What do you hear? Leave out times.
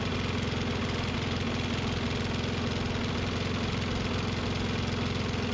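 Kohler XT675 single-cylinder engine on a Toro push mower running steadily through a cold start. The automatic choke flap is slow to open, which the owner blames for the engine taking a while to run well.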